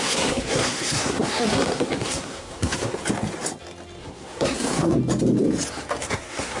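Foam packing blocks rubbing and scraping against each other and the cardboard box as a heavy sewing machine is worked out of its packaging, with small knocks and creaks of handling.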